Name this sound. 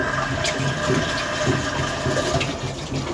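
water tap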